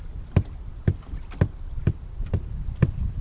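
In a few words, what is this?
footsteps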